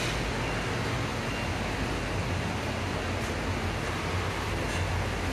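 Steady background hiss with a low hum, like a shop's ventilation or fan running, with a brief rush of noise at the very start and no distinct event.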